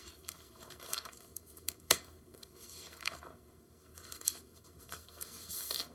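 Sheets of printed paper rustling and shuffling as they are leafed through by hand, with one sharp tap about one and a half seconds in.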